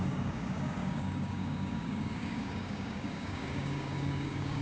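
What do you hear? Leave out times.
454 Crusader marine big-block V8 engine running steadily under test while the fuel pump relay signal is watched on a meter.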